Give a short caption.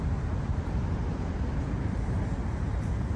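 Street traffic on a wet road.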